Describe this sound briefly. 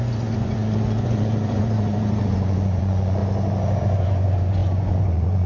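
Car engine idling close by, a loud, steady low drone, with slow-moving show-car traffic around it.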